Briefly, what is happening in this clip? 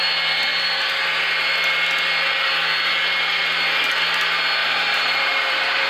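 O scale model passenger train running on its track.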